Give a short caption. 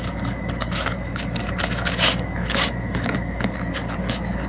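A small paper packet being handled and emptied over a pretzel on a paper plate: scattered soft crinkles and ticks.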